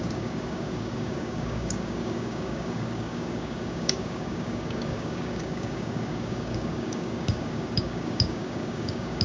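Steady hum of an electric fan, with one sharp click about halfway through and then a run of sharp clicks, about two a second, over the last couple of seconds, from a utensil on a plate as food is cut into bite-sized pieces.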